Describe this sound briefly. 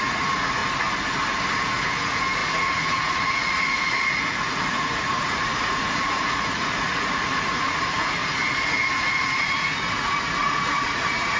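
Diamond wire saw dry-cutting a steel H-beam: a steady grinding hiss from the beaded wire running through the steel.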